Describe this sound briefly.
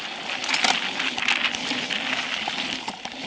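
Specialized Epic Pro mountain bike riding fast downhill on a dirt singletrack: tyres crackling and crunching over dirt and small stones, with many small rattles and knocks from the bike.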